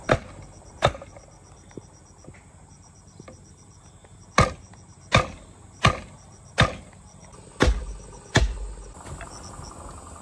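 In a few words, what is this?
knocking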